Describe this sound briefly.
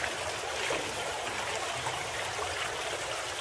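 Steady sound of running water, like a stream, the masking sound of a subliminal audio recording.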